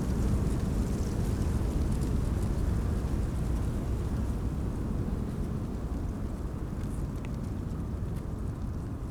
burg/wupper: nähe diederichstempel - the city, the country & me: dry leaves of a bush rustling in the wind
the city, the country & me: february 8, 2012
Solingen, Germany, 8 February